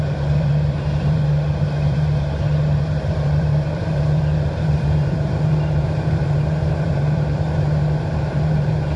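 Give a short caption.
Claas combine harvester and Ford 7710 tractor engines running steadily under load as the combine unloads grain into the trailer, a loud constant low drone.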